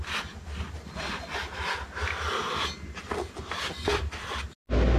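Fingers rubbing and pressing around a new foam surround on a Cerwin Vega woofer cone: soft, scattered rubbing and light scraping. Near the end the sound cuts out for a moment, and a steady low hum follows.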